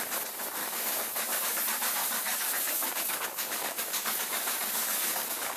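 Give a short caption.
LMS Black 5 4-6-0 steam locomotive working hard at the head of a train, its rapid exhaust beats mixed with the train's running noise, heard from an open carriage window.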